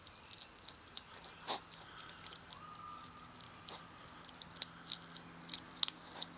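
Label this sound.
hedgehog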